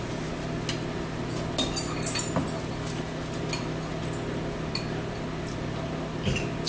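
Spoons clinking against noodle bowls during a meal: a few short clinks about one and a half seconds in and a louder cluster near the end, over a steady low hum.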